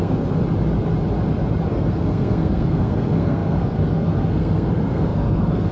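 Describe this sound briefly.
Steady in-flight cabin drone of a Boeing 777-300ER: airflow and engine hum heard from a seat in the cabin.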